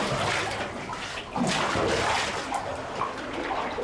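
Water splashing and sloshing as cavers move through a flooded rock tunnel, in uneven surges, with the loudest right at the start and again around halfway through.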